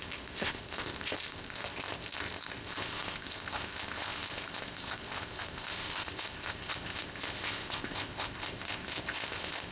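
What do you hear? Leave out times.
Holland Lop rabbit chewing cabbage.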